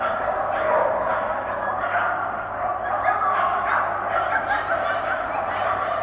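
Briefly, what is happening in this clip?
Small dog barking and yipping over and over, in rapid, almost unbroken short yaps while it runs an agility course.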